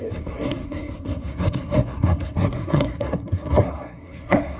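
Kitchen knife sawing back and forth through the fibrous core of a jackfruit section: a rapid, irregular run of scraping strokes, then three sharper knocks near the end.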